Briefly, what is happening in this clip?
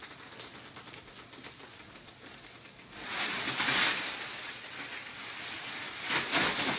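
Plastic wrapping on a vacuum-packed foam mattress crinkling and rustling as it is handled and pulled off.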